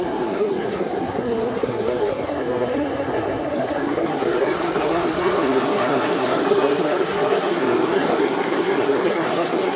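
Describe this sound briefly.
Moscow Metro train pulling out of the station: its traction motors whine in a steadily rising pitch as it accelerates, over a rumble that grows louder.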